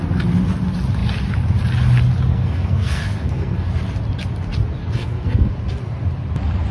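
Wind buffeting a phone microphone: a steady low rumble with a few faint rustles and clicks.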